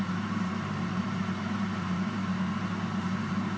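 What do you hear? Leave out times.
Electric fan running with a steady hum while acetone is sprayed on an ABS print to vent the vapour.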